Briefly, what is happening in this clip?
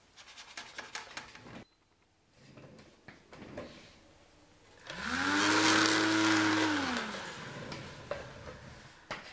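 Small 12 V car fan motor on a homemade maglev train, fed through sliding contacts, running in stretches with a scratchy, crackling rub.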